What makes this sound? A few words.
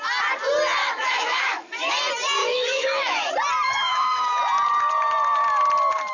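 children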